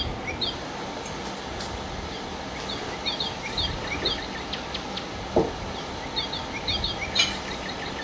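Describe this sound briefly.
Small birds chirping in short repeated calls over a steady background hiss, with a few sharp clicks and one knock.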